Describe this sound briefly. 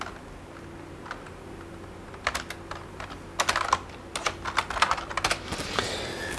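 Typing on a computer keyboard: short runs of keystrokes separated by pauses.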